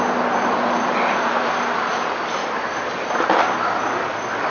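Insects chirping in a steady rhythm, about three short high chirps a second, over a faint outdoor hiss, with a single brief thump about three and a half seconds in.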